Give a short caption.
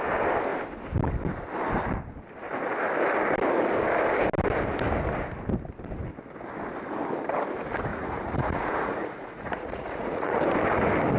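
Wind rushing over the microphone and skis sliding on snow while skiing downhill through telemark turns.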